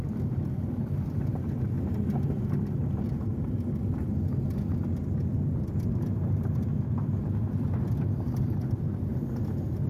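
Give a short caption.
A car driving slowly on a gravel road, heard from inside the cabin: a steady low rumble of engine and tyres, with scattered ticks of gravel under the tyres.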